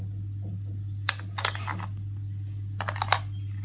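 Sharp plastic clicks and taps as the white Lenovo HT38 earbuds and their round charging case are handled: two clicks about a second in and a quick cluster of three near the end, over a steady low hum.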